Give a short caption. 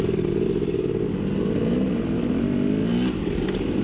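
Dirt bike engine riding under load, heard close up from the bike.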